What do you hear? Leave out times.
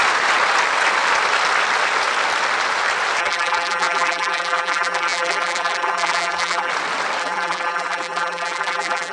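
Crowd applauding with steady, dense clapping that slowly grows quieter.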